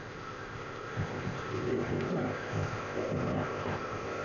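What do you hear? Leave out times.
Rapid typing on a computer keyboard: irregular key clicks over a steady hum.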